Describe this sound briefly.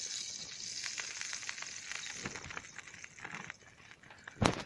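Cooking oil on a flat iron tawa over a wood fire, sizzling faintly with small crackles as it heats.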